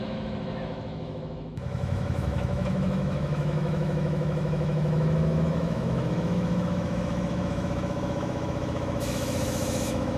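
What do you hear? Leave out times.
Heavy diesel semi truck engine idling steadily, with short hisses of released air from the truck's air system.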